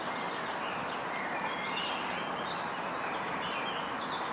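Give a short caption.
Two lop rabbits chewing and tearing fresh dandelion leaves: irregular crisp crunching clicks over a steady hiss.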